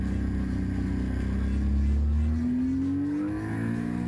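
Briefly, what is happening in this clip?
Horex VR6's 15-degree V6 engine pulling under acceleration as the motorcycle is ridden.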